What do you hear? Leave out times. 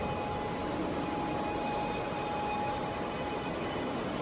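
Steady running noise of a factory production line's powered roller conveyors carrying large boards. A thin steady whine cuts out and comes back several times over it.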